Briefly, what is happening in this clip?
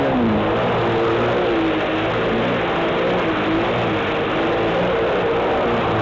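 Yamaha SuperJet stand-up jet ski engine running under way. Its pitch dips and rises several times as the throttle is eased and opened.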